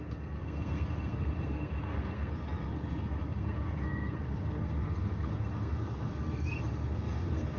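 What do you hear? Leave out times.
Railroad grade-crossing warning bells ringing steadily.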